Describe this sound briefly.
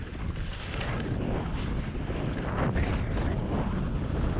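Wind rushing over a GoPro's microphone during a fast downhill run, with the hiss and scrape of edges over chopped-up packed snow, swelling and easing with the turns.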